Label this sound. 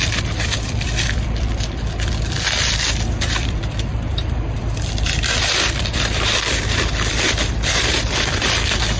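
plastic wrap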